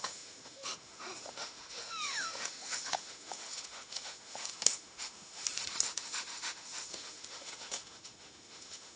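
American Staffordshire Terrier panting hard while it bites and hangs from a swinging bicycle tire, with scattered scuffs and knocks and one sharp click about four and a half seconds in.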